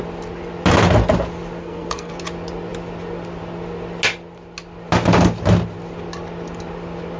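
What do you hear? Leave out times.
Metal clicks and clatter from an electric motor's stator being worked apart by hand with pliers.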